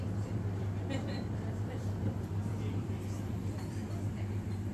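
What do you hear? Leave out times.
Busy café ambience: indistinct chatter of customers over a steady low hum, with a few light clicks and clinks.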